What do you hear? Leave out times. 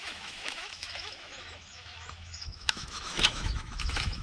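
Sharp clicks and knocks from handling a baitcasting rod and reel, over rows of short, high, repeated chirps from wildlife.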